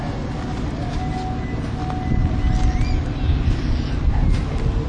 jefferson square, then soundgarden record shop
street sounds, soundgarden
Syracuse, NY, USA, 30 January, 02:08